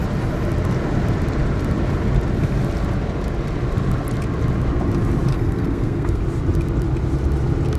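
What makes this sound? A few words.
car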